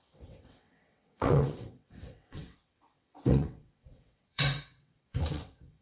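A Husqvarna chainsaw being handled and set against the table: a series of short thuds and knocks. The loudest come about one and a half, three and a half, four and a half and five and a half seconds in, with a few lighter knocks between them.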